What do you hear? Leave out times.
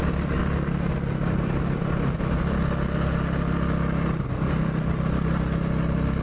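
Bajaj NS 160's single-cylinder engine running steadily at riding speed, heard from on the bike along with road noise.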